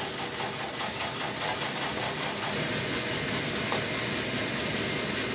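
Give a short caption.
A bandsaw cutting lengthwise through a half-round log of Dutch elm.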